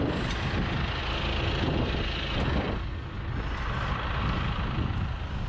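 A tractor engine running steadily, with a slight dip in level about three seconds in.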